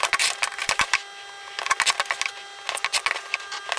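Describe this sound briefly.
Blade cutting through printed card stock along a steel ruler on a cutting mat.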